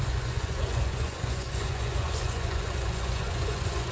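Vintage tractor engines idling steadily, with an even low rumble.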